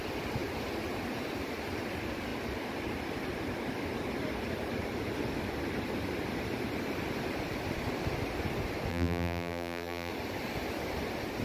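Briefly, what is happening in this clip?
Ocean surf breaking and washing on a beach: a steady roar of waves, with wind rumbling on the microphone.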